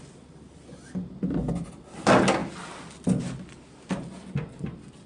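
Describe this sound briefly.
Cardboard and bubble wrap rustling and scraping as a bubble-wrapped 3D printer in a metal frame is lifted out of its cardboard box and set down on a table, with a run of short scrapes and knocks.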